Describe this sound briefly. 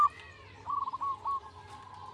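Zebra dove (local perkutut) cooing persistently.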